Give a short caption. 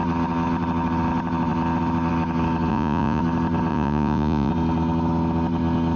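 FM-80 two-stroke motorized-bicycle engine with a small expansion chamber.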